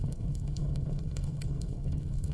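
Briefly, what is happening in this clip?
Open fire burning with irregular crackles and pops over a steady low rumble.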